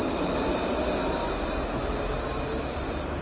ambiance enregistrée lors du tournage le 3° jours en novembre, Decembre 2009
Grenoble, France